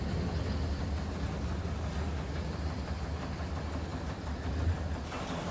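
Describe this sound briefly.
Industrial car shredder running under load with a heavy, steady low rumble, chewing through a crushed pickup truck fed into its infeed.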